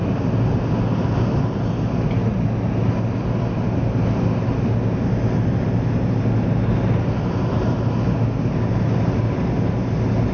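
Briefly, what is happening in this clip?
Steady road and engine noise inside a vehicle's cab at highway speed: a low, even drone with a faint steady whine above it.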